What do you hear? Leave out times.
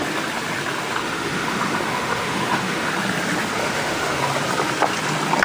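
Steady rushing of a waterfall and its stream.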